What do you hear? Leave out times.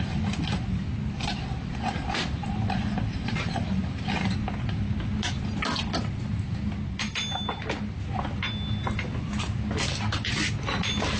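Metal hand tools clicking, tapping and clinking against the motorcycle's rear fender and frame, irregular sharp knocks with the odd brief metallic ring, while the old rear fender is being unbolted and removed. A steady low hum runs underneath.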